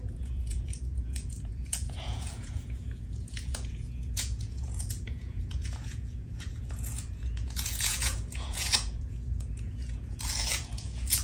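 Plastic candy wrapper being picked and torn open by hand, in scattered short crinkles and rustles, with a faint low hum underneath.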